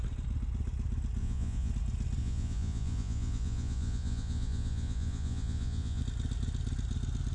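A 2019 Harley-Davidson Sportster Iron 883's air-cooled V-twin is running steadily at idle with a fast, even low pulse and no throttle. The clutch is being eased into the friction zone to creep the bike forward.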